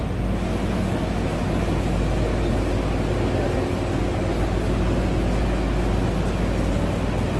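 Steady room noise in a large hall: an even low rumble with a faint, diffuse hum and hiss and no distinct events.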